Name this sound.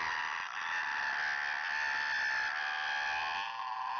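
scream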